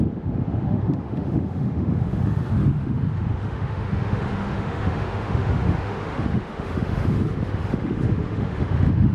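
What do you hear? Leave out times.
Wind buffeting the microphone of a handheld camera, an uneven low rumble that flutters throughout.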